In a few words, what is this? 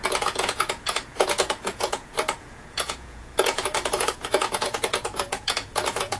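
computer keyboard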